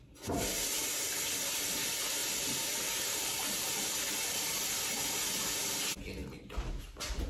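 Kitchen sink tap running in a steady stream, turned on about half a second in and shut off about six seconds in.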